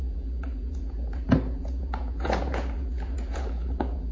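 Rustling of a plastic whey protein bag and small clicks of a scoop as powder is scooped out for a blender, with one sharp knock about one and a half seconds in. A steady low hum runs underneath.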